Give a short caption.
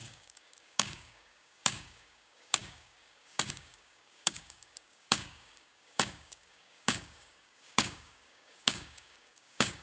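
Hatchet chopping into the trunk of a dead standing tree.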